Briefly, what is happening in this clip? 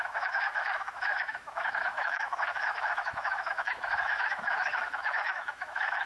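Many wood frogs calling together in a dense, unbroken chorus of chatter: their spring mating chorus at the breeding pond.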